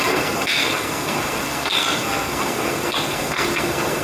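Metal spoon and fork clinking against a ceramic plate while eating, about five short sharp clicks at irregular intervals, the loudest in the first second.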